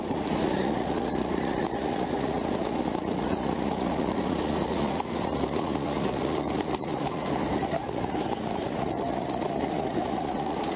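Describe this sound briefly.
Go-kart's small engine running hard, its pitch dipping and rising again several times as it slows for corners and speeds up out of them. It is heard loud and close, over a constant rushing noise.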